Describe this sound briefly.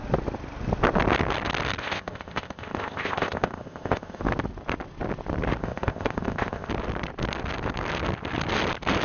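Wind buffeting the microphone on a moving vehicle, rising and falling in uneven gusts over the steady rush of the vehicle travelling along the road.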